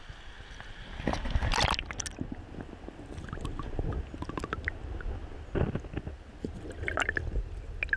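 River water heard through a submerged camera: muffled sloshing and gurgling with scattered knocks and clicks, loudest as a burst of splashing about one and a half seconds in.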